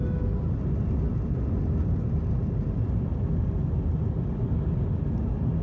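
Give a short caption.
Cabin noise of an Airbus A319 on its takeoff roll and climb-out: the jet engines at takeoff thrust make a loud, steady, low-heavy rumble.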